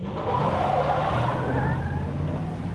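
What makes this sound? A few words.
minivan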